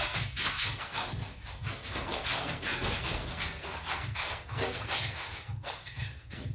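Continuous rustling and scuffing, many short scratchy strokes one after another, as a six-month-old Drahthaar (German wirehaired pointer) puppy jumps up and scrabbles against a man's clothing and the concrete floor.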